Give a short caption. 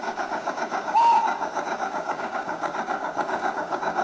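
Steam-locomotive sound from the ESU LokSound 5 XL sound decoder in a 1:32 gauge 1 class 52 model, played through its speaker: steady chuffing while the model runs.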